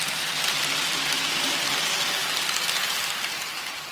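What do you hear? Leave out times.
N gauge model Class 43 HST measurement train running on the layout track: a steady rushing whir of wheels and motor that swells and eases as it passes.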